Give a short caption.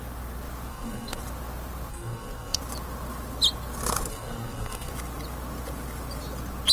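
House finch fledgling flapping its wings inside a wooden nest box.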